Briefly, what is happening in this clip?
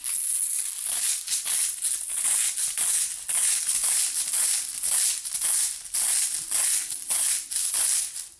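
Hand-twisted salt mill grinding coarse Himalayan pink salt.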